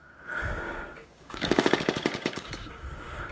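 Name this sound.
model engine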